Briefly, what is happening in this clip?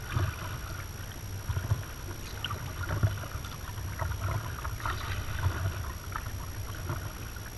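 A kayak being paddled.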